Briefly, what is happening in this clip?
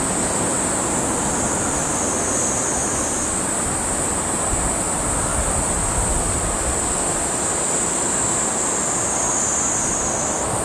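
Insect chorus.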